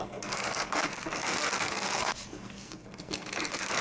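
Wax paper and a brown paper bag crinkling and rustling as they are handled, in two stretches with a brief pause a little past the middle.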